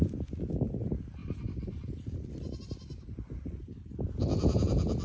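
Short, high animal calls with a rapid pulsing quiver, one about two and a half seconds in and a longer one near the end, over a low rumble.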